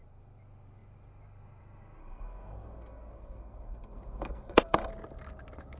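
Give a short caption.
Inside a car's cabin, the car idles quietly.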